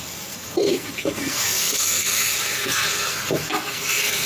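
Raw chicken pieces sizzling in hot spiced oil in a steel pot over a wood fire, the tempering (phodni) of the chicken. A steel spoon knocks against the pot about a second in, again shortly after, and twice more past the middle. The sizzle grows louder after the first knock and holds steady.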